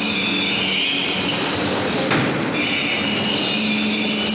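A 2-ton belt-drop forging hammer running, with a steady hum and a high squeal from the machinery, and one sharp blow of the ram about two seconds in.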